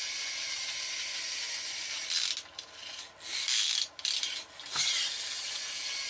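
Toy truck's friction (flywheel) motor gearbox whirring as its wheels are spun by hand, the small plastic gears giving a steady ratchety buzz. The whirr breaks off and comes back in a few short, louder bursts around the middle.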